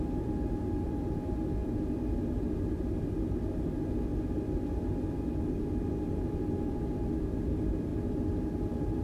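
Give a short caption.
Airbus A320 cabin noise: a steady low rumble of engines and air systems with a constant thin whine over it. It holds level throughout, with no change in power.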